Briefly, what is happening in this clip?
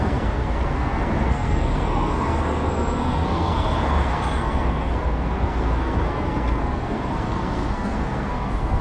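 City street traffic noise: cars passing on the road, a steady wash of road noise over a constant deep rumble.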